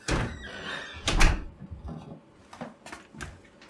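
A door being shut: a thump just after the start, then a louder bang about one and a half seconds in, followed by a few lighter knocks.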